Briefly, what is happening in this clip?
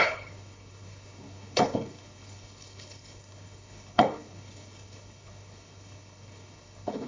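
Butter melting in a nonstick pan over a gas burner with a faint steady sizzle, broken by several sharp knocks and clatters of pan and kitchenware.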